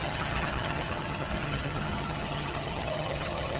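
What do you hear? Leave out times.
A steady engine rumbling at idle, with a faint wavering hum.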